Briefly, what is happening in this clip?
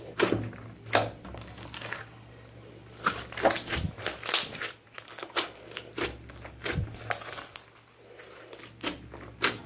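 A large mass of mixed slime studded with foam beads being kneaded and squeezed by hand: irregular wet squelches, pops and crackles, some sharp and loud, coming in quick clusters.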